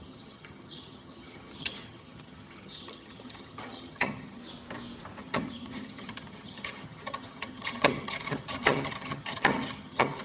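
Scattered sharp metallic clicks and knocks at irregular spacing, starting about a third of the way in, from a hand tool working the bolts that hold a car's radiator cooling-fan shroud.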